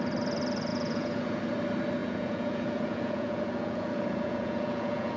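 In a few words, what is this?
crane engine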